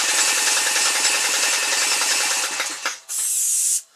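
Aerosol can of gloss clear spray paint spraying in one long, rough burst with a fast pulse, which stops about three seconds in. It is followed by two short, high-pitched hisses of spray.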